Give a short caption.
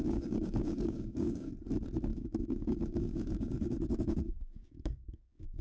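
Fingers rubbing and scratching fast on a Blue Yeti microphone's grille, heard right at the capsule as a loud, dense, rough rumble.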